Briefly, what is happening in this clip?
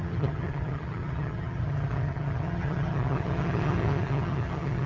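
Off-road vehicle engine running steadily at low speed on a trail, a continuous low rumble.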